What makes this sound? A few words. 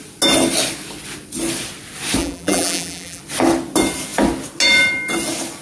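spoon in pan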